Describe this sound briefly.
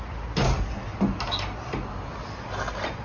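A few short knocks and clunks against a pickup's hard canopy and tub.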